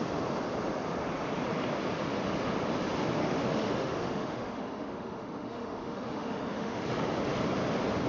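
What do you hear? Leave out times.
Lake waves breaking and washing up a sandy shore.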